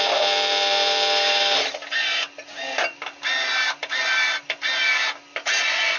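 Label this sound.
air hammer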